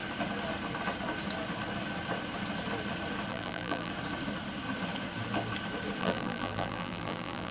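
West Highland white terrier eating from a stainless steel bowl. Soft licking and chewing with small scattered clicks of teeth and tongue against the metal, and a sharper click about five and a half seconds in.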